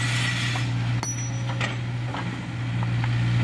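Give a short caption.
Sumitomo SH210 hydraulic excavator's diesel engine running with a steady low drone as it digs.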